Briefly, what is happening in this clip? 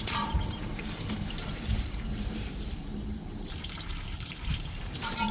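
Coolant draining out of a diesel engine through the water pump opening: a steady splashing stream with many sharp ticks of drips and splatter.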